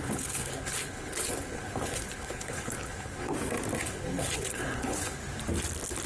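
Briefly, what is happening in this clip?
Rice and meat being mixed and squeezed by hand in a metal plate: soft wet squishing.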